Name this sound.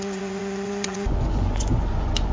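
candy handling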